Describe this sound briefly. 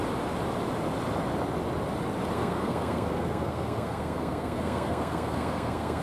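Small waves breaking and washing up a pebbly shore in a steady, unbroken rush, with a faint low steady hum underneath.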